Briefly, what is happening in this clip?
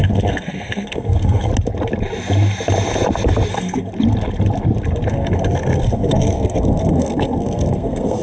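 Underwater sound of a scuba diver breathing through a regulator.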